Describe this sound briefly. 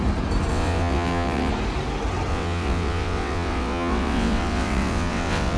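Heights glass street elevator car running with a steady hum as it travels.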